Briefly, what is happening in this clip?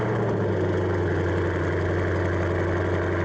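Dodge Durango SRT's 6.4-litre HEMI V8 cold-starting through a GTHAUS Meisterschaft aftermarket exhaust with its valves open, deep and throaty.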